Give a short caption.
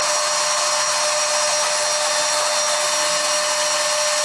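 Milling machine spindle running with an end mill cutting a brass igniter body: a steady high machining whine.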